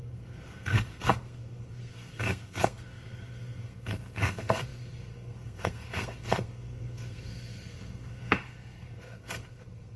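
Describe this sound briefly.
Chef's knife chopping an onion on a wooden cutting board.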